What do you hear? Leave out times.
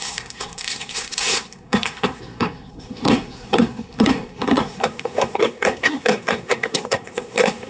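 A kitchen knife chopping bars of chocolate on a tray.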